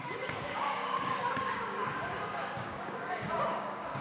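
Students' voices calling out in a large echoing sports hall, with several sharp thuds of a volleyball being hit and bouncing on the court.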